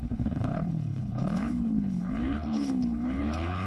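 Honda CBR250RR motorcycle engine, just started: it idles with a fast, even beat for about half a second, then is revved in a run of quick throttle blips, its pitch rising and falling over and over.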